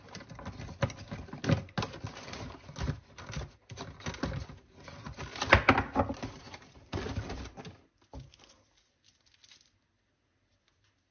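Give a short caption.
A cardboard advent calendar door being pried and torn open by hand: a short rustle.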